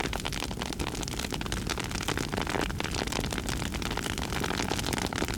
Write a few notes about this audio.
A bonfire of burning laurel branches and leaves which burn well even when green. Recorded with a Mix Pre 6 II and 2 Sennheiser MKH 8020s.